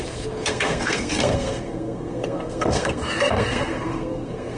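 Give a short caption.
PVC sink drain pipe being unscrewed and pulled off a drain tee: scraping of the plastic slip nut and small clicks.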